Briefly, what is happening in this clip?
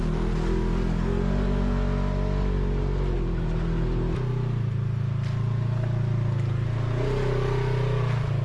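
Polaris RZR 1000 four-seat side-by-side's twin-cylinder engine running under way, heard from on board. Its pitch rises and falls with the throttle.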